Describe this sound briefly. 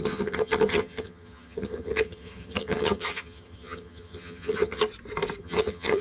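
Small metal parts and tools being handled and fitted on a plastic bottle: irregular clicks, taps and short scrapes of metal against plastic.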